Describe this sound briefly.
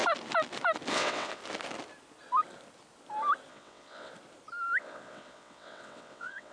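Merriam's wild turkeys yelping.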